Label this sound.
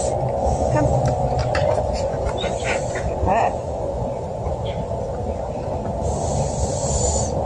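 goat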